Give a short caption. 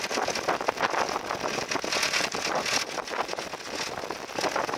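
International Harvester B-275 tractor's four-cylinder diesel engine running steadily under load while it pulls a mounted plough through stubble.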